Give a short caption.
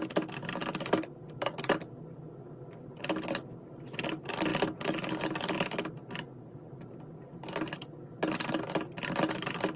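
Typing on a low-profile computer keyboard.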